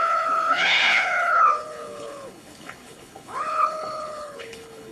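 Domestic cat meowing: two long, drawn-out meows, the first with a harsh rasp in its middle, and a third beginning right at the end.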